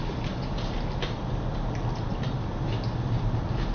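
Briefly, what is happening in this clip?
A person chewing a mouthful of sandwich with the mouth closed: soft, irregular wet clicks and smacks, over a steady low hum.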